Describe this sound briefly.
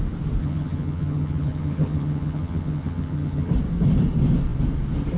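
Renfe series 470 electric multiple unit heard from on board, a steady low rumble of the train running on the rails.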